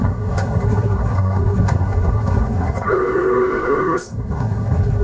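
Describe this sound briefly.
Train running with a steady rumble heard from the driver's cab.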